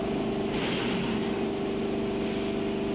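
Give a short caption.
Hydraulic drive of a 1600-ton steel wire rope pressing machine running with a steady hum.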